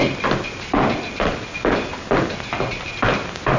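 A run of sharp knocks, about two a second and unevenly spaced, with some louder than others.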